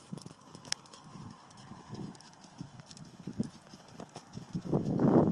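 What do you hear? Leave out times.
Appaloosa gelding cantering on arena sand.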